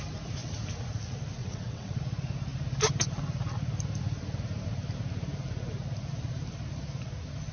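A steady low rumble, with two sharp clicks a fraction of a second apart about three seconds in.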